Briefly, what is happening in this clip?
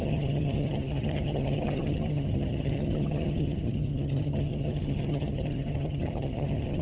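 Mountain bike tyres rolling over a dirt and rock trail.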